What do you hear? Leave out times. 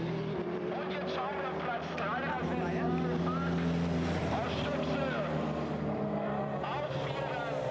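Autocross racing cars on a dirt track, their engines revving up and down over and over as they accelerate and back off through the bends.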